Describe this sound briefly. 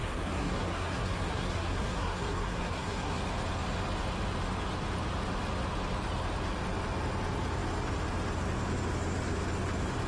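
Massey Ferguson 86 combine harvester running steadily at high revs with its threshing and cleaning mechanisms engaged, a loud even machine drone as it is run empty to blow chaff and dust out of its insides.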